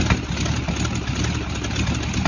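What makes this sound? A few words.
radial engine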